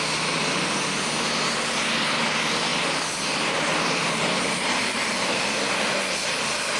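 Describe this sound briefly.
Turbocharged diesel engine of a 7,700 lb Super Stock pulling tractor running flat out under load while dragging the weight sled. It makes a loud, steady roar.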